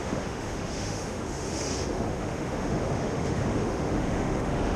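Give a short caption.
Surf washing on the beach with wind on the microphone, a steady rush that slowly grows louder.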